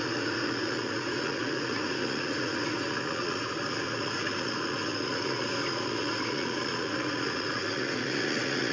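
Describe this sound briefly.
JCB 3DX backhoe loader's diesel engine running at a steady pitch while the backhoe arm digs and swings, heard from inside the operator's cab.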